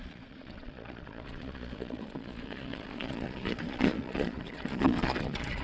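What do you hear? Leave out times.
Mountain bike rolling along a dirt trail: a steady rush of tyre and wind noise that slowly grows louder, with knocks and rattles from the bike over bumps.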